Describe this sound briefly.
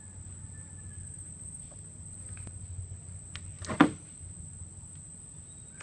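Steady high-pitched drone of insects in mangrove forest, with scattered faint clicks and drips of a kayak being paddled.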